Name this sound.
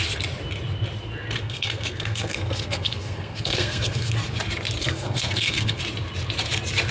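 paper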